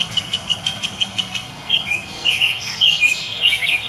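Birdsong: a quick run of repeated high chirps, about five a second, for the first two seconds, then more varied warbling notes.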